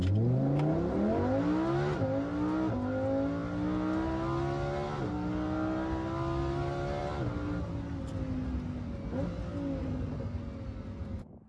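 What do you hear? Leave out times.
Lamborghini Huracán EVO's V10 through a Tubi Style aftermarket exhaust, launched at full throttle from a standstill: the engine note climbs and drops back at each quick upshift.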